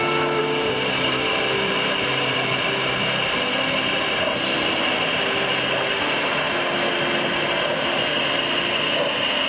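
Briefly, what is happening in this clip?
Gauge 1 model BR 50 steam locomotive running with its steam and smoke effects working, giving a steady hissing running noise.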